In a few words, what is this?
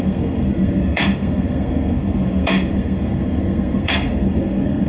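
metronome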